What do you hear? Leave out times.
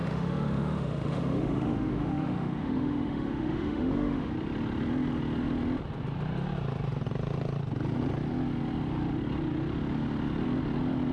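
Enduro motorcycle engine riding off-road, its revs rising and falling over and over as the throttle is worked.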